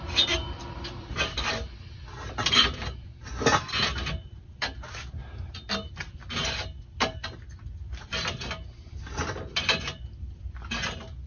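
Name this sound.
steel strip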